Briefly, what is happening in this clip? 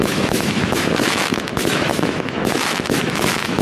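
Many fireworks going off at once: rockets and aerial shells bursting in a dense, unbroken stream of pops and crackling.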